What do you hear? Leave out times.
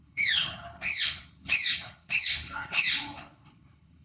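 Parrot squawking.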